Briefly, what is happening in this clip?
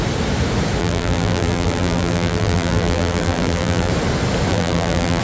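Rushing white-water mountain river, a steady wash of water noise that grows gradually louder.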